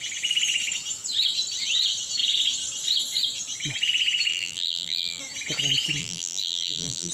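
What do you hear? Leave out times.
Songbirds calling over and over in quick chirps and short trills, over a steady high-pitched insect drone.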